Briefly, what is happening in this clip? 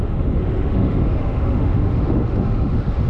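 Wind noise buffeting the microphone of a rider-worn camera on a road bike going downhill at speed, a steady low rumble and rush of air.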